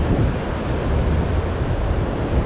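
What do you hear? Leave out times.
Ocean surf washing and breaking, with wind buffeting the microphone as a steady low rumble.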